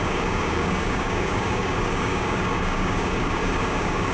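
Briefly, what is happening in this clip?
Small aircraft's engine running steadily, a constant drone heard inside the cockpit.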